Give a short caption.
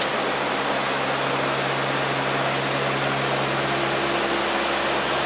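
Steady cockpit noise of a Lockheed L-188 Electra's four Allison 501 turboprop engines and airflow: an even rush with a few steady low propeller tones running under it.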